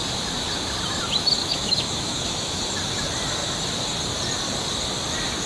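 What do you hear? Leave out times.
Steady high-pitched drone of insects.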